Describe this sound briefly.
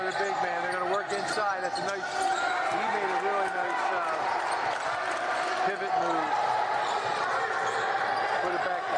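A basketball bouncing on a hardwood gym floor during play, under continuous overlapping voices from players and onlookers, all echoing in a large gym.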